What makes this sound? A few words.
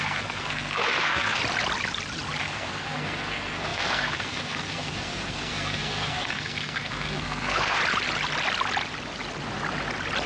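waves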